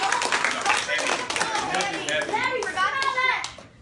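A room of people clapping, dying away about halfway through as voices take over.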